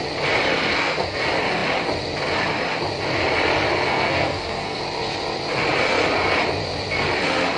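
An electric bench polishing motor runs with a cloth buffing wheel loaded with blue compound, grinding against a motorbike's aluminium front wheel hub. The noise swells and dips about once a second as contact with the hub changes.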